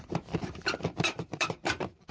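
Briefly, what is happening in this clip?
Plastic air box and intake coupling of a 1992 Lexus LS400 being worked loose and lifted out.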